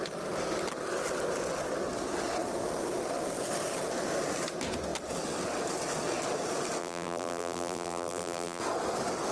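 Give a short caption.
Skateboard wheels rolling on asphalt.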